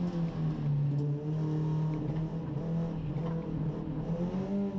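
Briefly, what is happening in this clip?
Rallycross car's engine heard from inside the cabin, revving hard and dropping in pitch again and again at gear changes and lift-offs.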